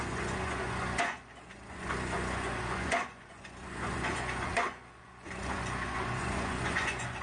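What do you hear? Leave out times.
Self-propelled guard rail post driver.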